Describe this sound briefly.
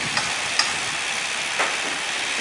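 Construction site noise: a steady din of machinery.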